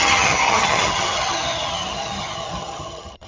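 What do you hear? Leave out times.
Electric hand mixer beating batter in a glass bowl.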